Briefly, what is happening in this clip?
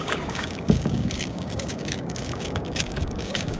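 A small hooked fish splashing and flapping as it is lifted out of the sea on the line beside a kayak.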